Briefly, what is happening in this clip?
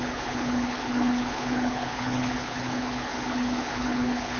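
Brastemp Vantage top-load washing machine running its wash cycle.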